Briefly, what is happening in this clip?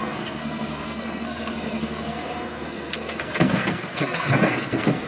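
Crawler excavator working with its diesel engine running steadily while loads of broken rock are dumped from its bucket into a steel dump-truck body, clattering loudly several times.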